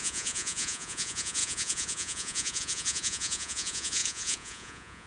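Fast back-and-forth scrubbing of a crusty, freshly dug metal find to clean the dirt off it, an even rhythm of several strokes a second that stops about four and a half seconds in.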